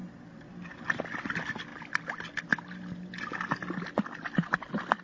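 Pool water splashing as a cat falls into a swimming pool and thrashes: a quick, irregular run of splashes starting about half a second in and going on to the end, over a low steady hum.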